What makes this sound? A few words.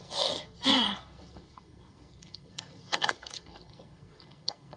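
sweet packet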